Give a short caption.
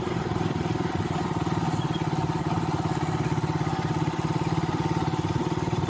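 Motorcycle engine running steadily while riding, its level and pitch stepping up and down a few times.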